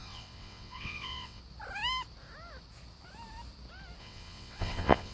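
Newborn kittens mewing: many short, high-pitched calls that rise and fall, several overlapping. Near the end there are a couple of sharp knocks.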